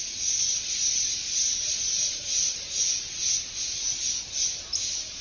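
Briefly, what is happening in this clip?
Dusk chorus of rainforest insects: a dense, steady, high-pitched shimmer of fast trills and buzzes, with a few faint short calls from other animals now and then.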